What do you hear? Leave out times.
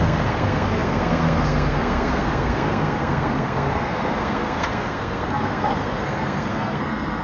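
City road traffic: cars and a heavier vehicle passing on a wet street.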